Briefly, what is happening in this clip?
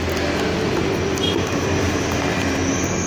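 A cardboard product box is handled and turned in the hands: scattered light taps and clicks.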